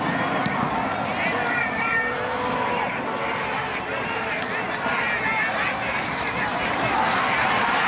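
Steady stadium crowd noise with faint distant voices calling out, and one sharp knock about half a second in, the punt being kicked.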